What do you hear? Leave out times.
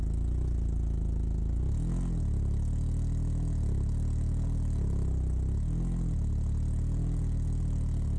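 Can-Am Spyder F3 Limited's Rotax 1330 three-cylinder engine, heard from right beside its catalytic-converter-delete exhaust. It rolls at low revs with a few short blips of the throttle.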